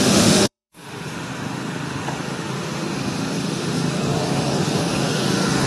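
Steady outdoor background noise with a low rumble like distant motor traffic. It cuts out completely for a moment about half a second in, at an edit, and fades back up.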